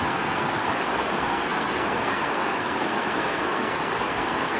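Steady rushing of water pouring over a river spillway, an even unbroken roar with no change in level.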